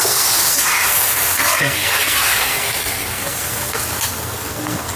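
Leafy greens sizzling in a hot wok while a metal spatula stirs and scoops them out, with a few short scrapes and clicks of metal on the pan. The sizzle slowly eases off toward the end.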